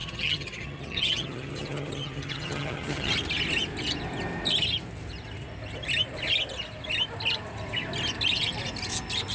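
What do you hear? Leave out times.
Budgerigars chirping and chattering in an aviary: many short, high calls overlapping throughout, over a low rumble of the phone being handled.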